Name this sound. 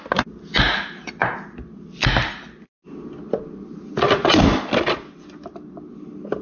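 knife chopping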